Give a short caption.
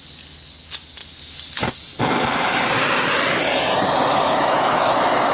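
Hand-held gas torch: gas hissing from the nozzle with a couple of clicks.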